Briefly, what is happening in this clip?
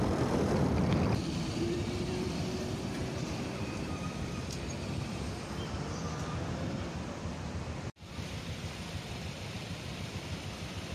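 Road traffic on a busy street: motorcycle, truck and other vehicle engines and tyre noise, in several short clips that cut off abruptly.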